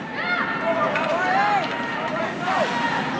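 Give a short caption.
Spectators' raised voices calling out in an echoing ice arena, over the steady scrape of skates on ice.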